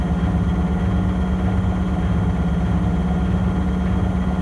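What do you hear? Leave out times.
Vestel CMI 9710 front-loading washing machine in its final spin at 800 rpm: a steady hum and whir that holds the same speed throughout.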